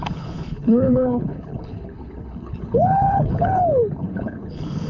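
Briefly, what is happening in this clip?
Scuba diver breathing through a regulator underwater: two hissing inhalations, with bubbling and rumbling between them. Several rising-and-falling whistling tones, mostly in pairs, sound through it.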